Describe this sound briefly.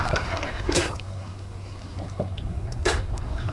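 Boat at sea.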